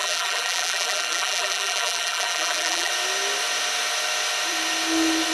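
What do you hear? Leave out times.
Vertical milling machine running steadily while an end mill cuts a small metal star.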